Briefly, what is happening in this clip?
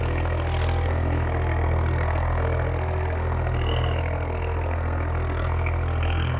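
A Massey Ferguson 1035 DI's three-cylinder diesel engine runs steadily, pulling a 13-tine tiller through the soil under load without labouring.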